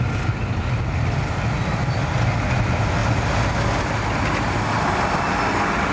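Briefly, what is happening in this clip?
Passenger train running along the line, heard from an open coach window.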